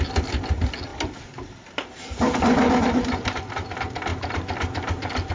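Steam traction engine, a 5/8-scale Wood Brothers 22/70, running with a rapid, even clatter of about seven or eight strokes a second. It slows almost to a stop about two seconds in, then picks up again, louder and a little faster.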